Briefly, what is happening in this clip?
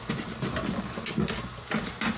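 Small wooden rolling pin rolling bread slices flat on a small baking tray: soft, irregular taps, clicks and rustles.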